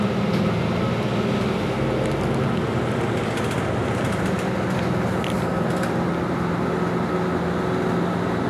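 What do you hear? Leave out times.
Steady drone of a city bus's engine and road noise, heard from inside the passenger cabin while the bus drives along at speed.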